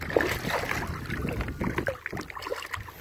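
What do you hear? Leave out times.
Handling noise aboard a plastic fishing kayak.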